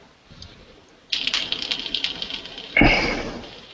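Typing on a computer keyboard: a quick run of keystrokes, then one heavier, louder key strike about three seconds in.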